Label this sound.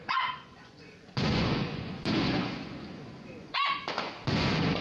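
fireworks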